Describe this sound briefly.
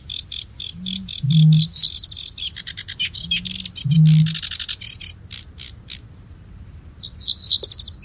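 Eurasian bittern booming.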